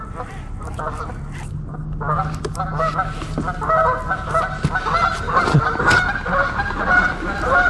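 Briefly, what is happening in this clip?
A flock of geese honking, many calls overlapping and carrying on almost without a break, with a few sharp clicks here and there.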